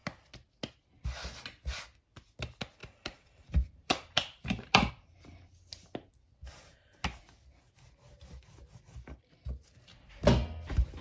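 Hands patting and pressing a ball of dough flat, heard as irregular soft taps and knocks, then a rolling pin pressing and rolling over the dough on a silicone mat near the end.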